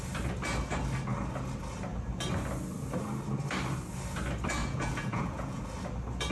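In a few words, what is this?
printing press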